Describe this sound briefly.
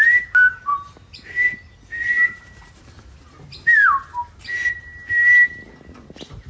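A person whistling close by: a run of clear notes that swoop down from high to low, mixed with notes held steady on one pitch, with breath audible at their starts.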